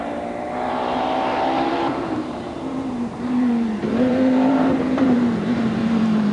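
Audi Quattro A1 rally car's turbocharged five-cylinder engine revving hard as the car approaches at speed. It grows louder, its pitch climbing and then dropping at two gear changes, about one and a half and three and a half seconds in.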